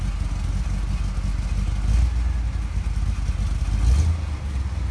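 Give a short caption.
A 1977 Corvette C3's L82 350 small-block V8 through Magnaflow straight-through mufflers with no catalytic converter, heard at the exhaust.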